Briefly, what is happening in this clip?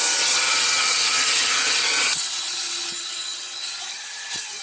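Angle grinder with an abrasive disc grinding the profile into a steel dagger blade.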